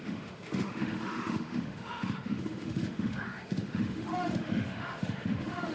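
Football match ambience at pitch level: a low murmur of crowd voices with several short, indistinct shouted calls from the players, and occasional knocks that fit the ball being kicked.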